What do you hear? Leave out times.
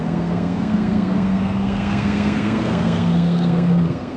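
Ferrari F430's V8 engine running hard at a nearly steady pitch as the car drives away.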